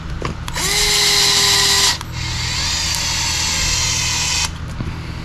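Cordless electric screwdriver driving screws into a plastic RC buggy suspension arm: a whine that starts about half a second in, rises in pitch and holds, breaks off briefly, then a second, quieter run whose pitch sinks slowly before it stops about four and a half seconds in.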